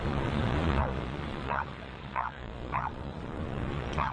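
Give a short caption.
A small dog yipping.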